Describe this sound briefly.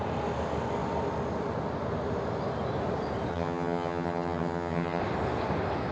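Steady outdoor background noise, an even rumble with a faint held hum and no distinct events.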